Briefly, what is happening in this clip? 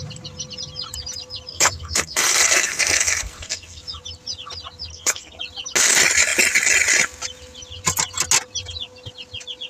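MIG welder laying short tack welds on steel tubing.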